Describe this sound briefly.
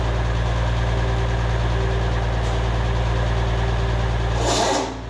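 Truck engine running steadily under load, driving the hydraulics of the truck-mounted crane as it lowers a heavy machine tool. The note breaks several times as the crane controls are worked.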